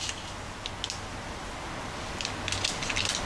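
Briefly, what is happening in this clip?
Small plastic packet of dried bonito flakes crinkling and crackling in the hand as the flakes are shaken out, in two spells of quick crackles. A faint steady low hum lies underneath.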